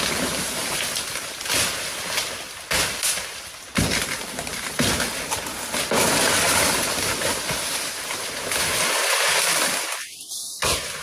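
Sharp chopping strikes of a blade cutting through plant stems, about seven at uneven intervals, with leaves and fronds rustling between them.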